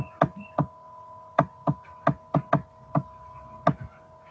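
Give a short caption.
Irregular sharp taps of a stylus on a writing tablet while handwriting, about a dozen strokes spread unevenly, over a steady electrical hum.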